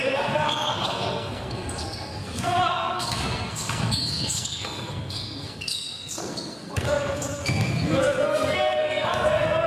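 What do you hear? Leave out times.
Basketball game in an echoing sports hall: a ball bouncing repeatedly on the wooden court, with voices of players and spectators throughout.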